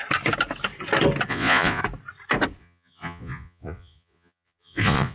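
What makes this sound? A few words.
squeegee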